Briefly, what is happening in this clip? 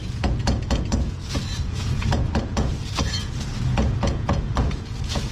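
Heavy meat cleaver chopping roast pork and offal on a thick round wooden chopping block.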